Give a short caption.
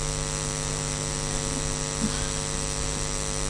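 Steady electrical mains hum with a buzz of many overtones, from the sound system while the microphone is open between spoken sentences.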